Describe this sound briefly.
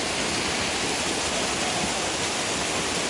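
Creek waterfall pouring down a rock chute close by: a steady, unbroken rush of falling water.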